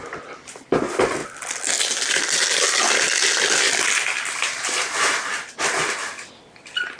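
Trading-card pack wrapper crinkling as it is handled and torn open. The rustling starts about half a second in, is loudest in the middle and fades out before the end.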